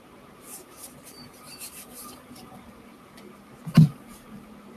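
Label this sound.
card pack wrapper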